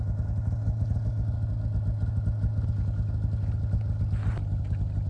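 Snowmobile engine idling steadily at a constant low pitch, with rapid, even firing pulses.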